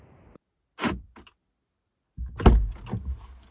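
A Jeep door being opened, heard from inside the vehicle: two sharp latch clicks about a second in, then a run of thumps and rattles as the door swings open and gear is handled, loudest about two and a half seconds in.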